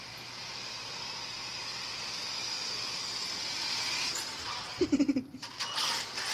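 Small RC car's electric motor whining steadily, its pitch rising slightly. About four and a half seconds in comes a brief pitched squeal, the loudest sound, followed by a series of knocks and rattles.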